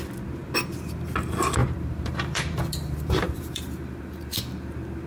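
A steel knife cutting paracord on a plastic cutting board: a series of about seven sharp, irregular clicks and knocks as the blade meets the board and the knife is handled.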